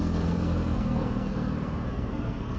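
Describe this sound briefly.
Street sound.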